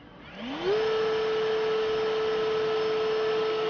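EGO electric backpack blower's brushless turbine fan dropping almost to a stop, then spinning back up in a rising whine over about a second. It then holds a steady high whine at full speed.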